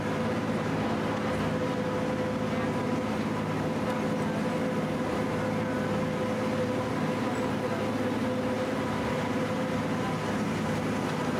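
Pikes Peak Cog Railway diesel railcar running, heard from inside the passenger car: a steady rumble of engine and cog drive with a steady whine over it.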